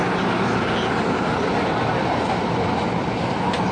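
Hong Kong MTR train running, heard from inside the passenger carriage: steady running noise of wheels on rail, with a couple of faint clicks near the end.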